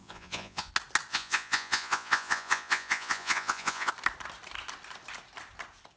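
A small audience clapping, distinct sharp claps at about five a second, dying down and then cutting off abruptly near the end.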